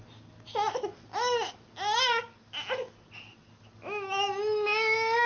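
Infant vocalizing: a few short rising-and-falling squeals, then one long, steady high-pitched squeal lasting about two seconds, with another beginning at the very end.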